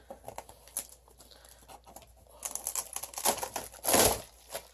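Large cardboard shipping boxes being handled by hand: rustling, scraping and light tapping as a box inside another box is worked at, with a louder scrape about four seconds in.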